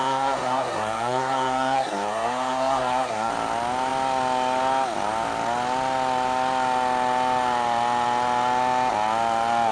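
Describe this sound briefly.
Stihl MS 381 two-stroke chainsaw ripping a timber lengthwise, running at full throttle under load.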